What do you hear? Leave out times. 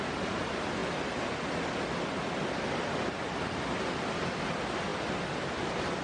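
Waterfall running high, a steady loud rush of water pouring over a broad rock ledge.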